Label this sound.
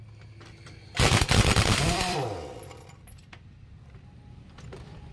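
impact wrench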